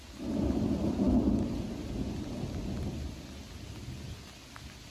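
Thunder following a lightning flash: a low rumble that builds sharply less than half a second in, peaks, then rolls on and fades over about three seconds, over a steady background hiss.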